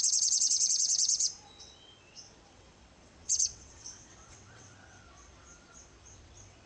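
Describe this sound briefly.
Male olive-backed sunbird singing loudly.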